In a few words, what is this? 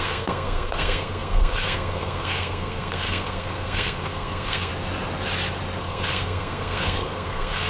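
cat brush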